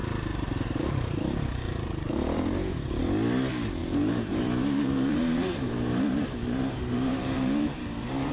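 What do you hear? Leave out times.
Off-road dirt bike engine being ridden hard, its pitch rising and falling over and over as the throttle is opened and shut, with a few quieter stretches.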